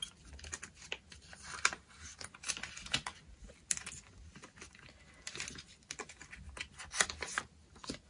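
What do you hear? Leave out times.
Plastic card sleeves crinkling and photocards being handled and slid into binder pockets: many short, scattered rustles and light taps.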